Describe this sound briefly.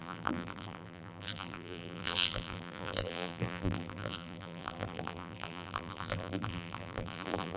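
Baby macaques eating noodles: faint chewing and mouth sounds, broken by many small clicks and ticks.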